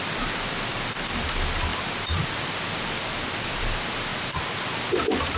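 A handful of faint, scattered clicks from a computer keyboard and mouse as words are selected and deleted in a document.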